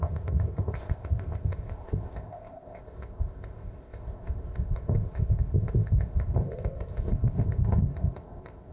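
Low wind rumble on the microphone with light, irregular ticking from a slowly rolling bicycle, typical of a freewheel hub clicking while coasting. Both die away about seven and a half seconds in as the bike stops, leaving a quiet background with one soft bump near the end.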